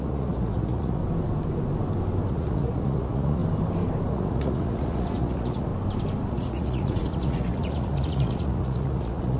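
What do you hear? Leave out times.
Hummingbirds' wings trilling: a high, buzzing whistle that comes and goes as the birds fly close by.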